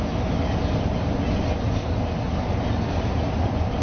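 Steady cabin noise aboard a moving 2004 Eldorado EZ-Rider II transit bus: the Cummins ISB diesel's low drone mixed with road and tyre noise, even throughout.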